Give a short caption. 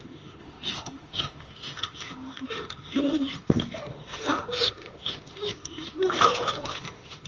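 Young macaques eating melon: soft, irregular chewing and smacking with small clicks and crunches.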